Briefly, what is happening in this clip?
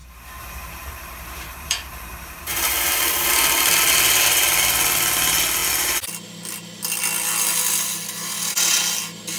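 Wood lathe spinning a chokecherry log while a gouge cuts its side grain: a rough, hissing scrape that comes and goes with each pass, over the steady hum of the lathe.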